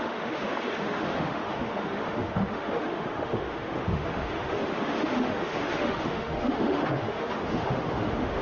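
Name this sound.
river rapids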